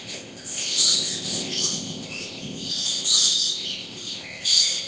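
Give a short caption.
A flock of small parrots chattering, with overlapping shrill squawks and chirps that come in quick irregular bursts and rise and fall in loudness.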